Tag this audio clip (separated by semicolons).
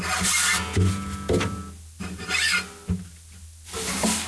acoustic; cello; foley; grab; grabbing; guitar; handling; hollow; instrument; knock; knocking; manipulation; moving; piccolo; rub; rubbing; strings; violin; wood